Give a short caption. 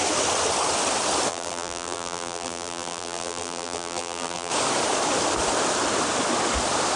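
Shallow mountain stream splashing and rushing over rocks and pebbles, a steady sound of running water.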